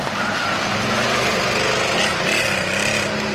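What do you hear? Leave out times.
Quad bike (ATV) engines revving up and down, the pitch rising and falling with the throttle.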